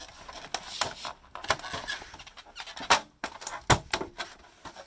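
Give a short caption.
Thin clear-plastic battery shelves crackling and knocking as UPS lead-acid battery packs are handled and moved.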